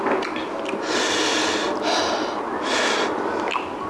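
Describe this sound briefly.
Close-up eating sounds while chewing braised kimchi and pork belly: soft wet chewing clicks.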